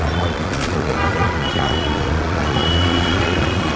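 Steady low background hum with faint high-pitched tones that come and go, and a few light clicks.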